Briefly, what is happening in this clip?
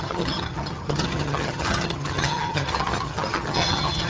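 TOMRA reverse vending machines taking in bottles and cans: the intake mechanism runs with a steady low rumble while containers clink and knock as they are fed through, one after another.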